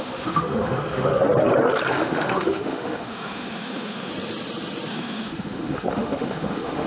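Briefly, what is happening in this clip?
Scuba diver breathing through a regulator underwater.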